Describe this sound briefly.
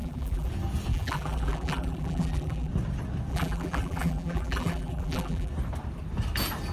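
Narrow-gauge passenger cars rolling slowly past close by: a steady low rumble with irregular clacks and knocks of steel wheels over rail joints.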